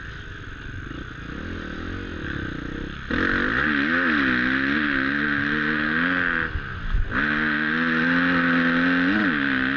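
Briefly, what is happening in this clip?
KTM 250 four-stroke single-cylinder dirt bike engine under way off-road, its revs rising and falling again and again, with short drops as the throttle is shut.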